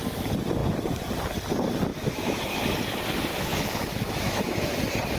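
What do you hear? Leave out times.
Steady wind noise on a handheld phone microphone, with street traffic mixed in.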